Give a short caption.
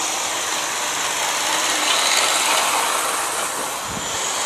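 Two Hornby model locomotives running at full power, their small electric motors and gears whirring steadily and wheels rattling along the track.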